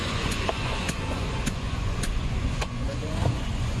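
Heavy cleaver chopping raw jackfruit on a wooden block: a series of sharp knocks, roughly every half second. A steady low rumble of traffic runs underneath.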